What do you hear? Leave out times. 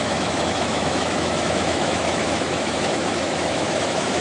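Tractor-mounted Vikas 325 mini combine harvester running steadily while cutting and threshing wheat: the tractor engine under load together with the whir of the header and threshing drum.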